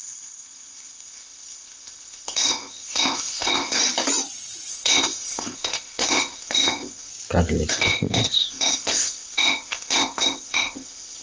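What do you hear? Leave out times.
Onion slices sizzling in ghee in a pan while a metal perforated skimmer spoon stirs and scrapes them.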